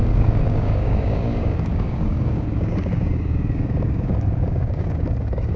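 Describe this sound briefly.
Royal Enfield Himalayan's single-cylinder engine running as the bike rides a dirt track, its note rising and falling with the throttle, over steady wind and tyre noise.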